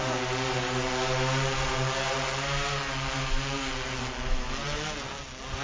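Propellers of a large multi-rotor spraying drone humming as it lifts off and climbs overhead: a steady buzzing hum whose pitch wavers, then bends and dips briefly near the end.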